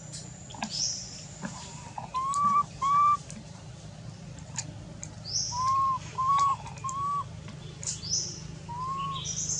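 Short whistled calls: clear arched notes, each a fraction of a second, coming in twos and threes, with thin, very high chirps between them.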